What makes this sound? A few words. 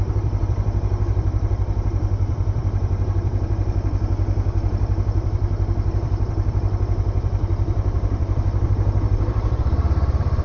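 motorcycle engine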